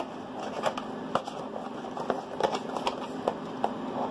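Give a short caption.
Steady background hiss with scattered small clicks and rustles.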